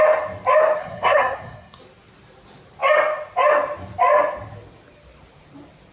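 Shih Tzu puppy barking: four quick barks, a pause of about a second and a half, then three more.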